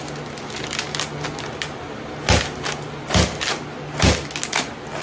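Crinkly plastic snack bag crackling sharply four times, about a second apart, with small crinkles in between, as it is squeezed hard in a failed attempt to pop it open.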